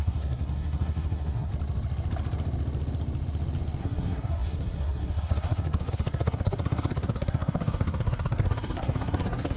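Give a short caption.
Royal Enfield Himalayan's single-cylinder engine running steadily while the motorcycle is ridden off-road.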